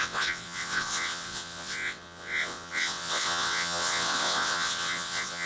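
A duck quacking in a run of short repeated calls, while dry reeds rustle and crack as someone pushes through them; a sharp snap about a second in.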